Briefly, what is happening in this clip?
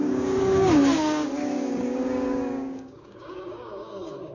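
Racing motorcycles at full throttle in a drag race, engines revving up through the gears: the pitch climbs and drops sharply at each upshift.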